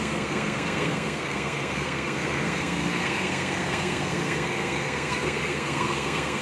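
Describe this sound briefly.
Heavy diesel engines of a six-wheel crane dump truck and a Komatsu excavator running steadily.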